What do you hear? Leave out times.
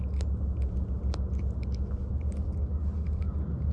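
Hands unhooking a small panfish from an ice-fishing jig: scattered small clicks and rustles over a steady low rumble.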